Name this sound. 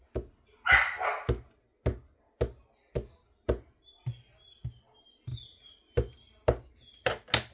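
ink pad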